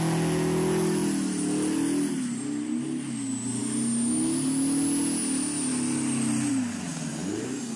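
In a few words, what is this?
truck burnout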